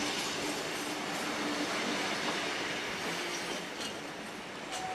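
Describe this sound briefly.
English Electric DM/D-class electric multiple unit running past on the rails.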